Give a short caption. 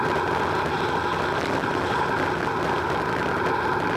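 Motor traffic passing on a busy multi-lane road, heard from a bicycle riding in the cycle lane beside it, with frequent short clicks and rattles from the moving bike.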